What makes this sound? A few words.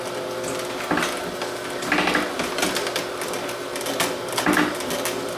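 juicer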